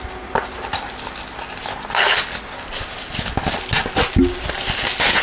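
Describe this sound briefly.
Plastic bubble wrap crinkling and tearing as it is pulled off a small cardboard box, in irregular handling bursts with a few sharp crackles.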